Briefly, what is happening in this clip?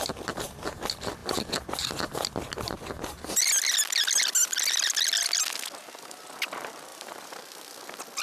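Built-in hand pump of an inflatable nylon TPU sleeping pad being pressed over and over.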